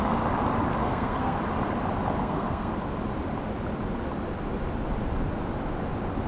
Kruununhaka, Helsinki, Finland - Square ambience
Trams passing by, square echo